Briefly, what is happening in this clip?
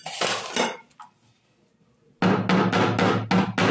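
Metal pot and utensils clinking and scraping on and off.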